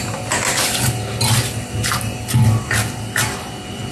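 Frozen banana slices being scraped off a cutting board with a spatula and dropping into a glass food-processor bowl: a scattered run of faint, light clicks and knocks at irregular intervals.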